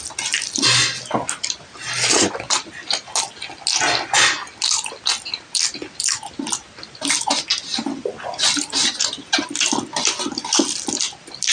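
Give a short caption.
A person eating rice and curry by hand: fingers squishing and mixing rice on a metal plate, and wet chewing and lip smacking. The sound comes as a dense run of short clicks and smacks.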